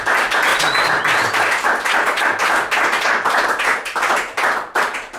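Small audience clapping, the applause thinning and dying away near the end.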